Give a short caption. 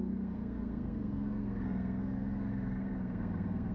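CFMoto 1000 ATV's V-twin engine running steadily on a trail ride.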